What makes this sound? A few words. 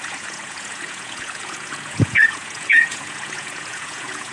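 bulbul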